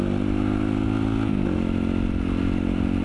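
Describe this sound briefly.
Kawasaki KLX supermoto's single-cylinder four-stroke engine under way, pitch climbing.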